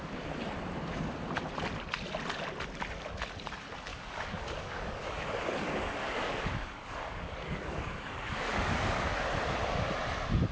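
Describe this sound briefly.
Small waves washing up on a sandy shore, swelling and fading in several surges, with wind buffeting the microphone.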